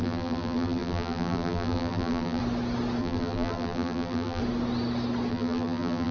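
Steady mechanical hum with a constant low tone.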